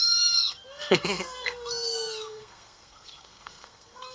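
Young kittens mewing: two loud, high-pitched mews in the first three seconds, with a short harsh burst about a second in, then fainter calls near the end.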